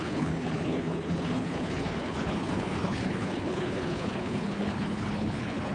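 Steady drone of city road traffic, a low hum with faint engine tones drifting slightly in pitch.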